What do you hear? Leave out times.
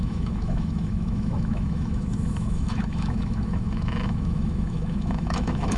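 Water lapping against a small boat's hull over a steady low rumble, with a few scattered clicks and knocks.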